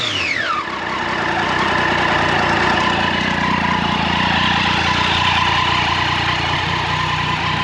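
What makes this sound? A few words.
motorcycle engine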